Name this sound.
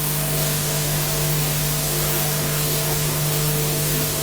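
mains hum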